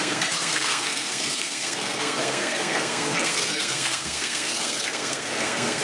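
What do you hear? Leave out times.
Water running steadily into a bathtub from the tap or shower, splashing on the tub and the wet puppy being washed.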